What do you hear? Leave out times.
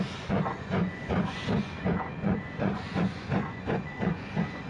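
Steam locomotive working a passenger train.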